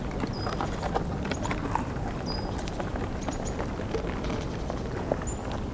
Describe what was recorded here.
cracking ice-sheets, voices of promenaders, the city, the country & me: february 12, 2012